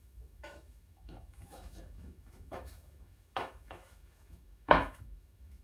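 Handling sounds at a quilting cutting mat: a fabric block rustling as it is laid down and an acrylic quilting ruler knocking as it is set down on it. A few light knocks and rustles, the loudest a sharp knock about four and a half seconds in.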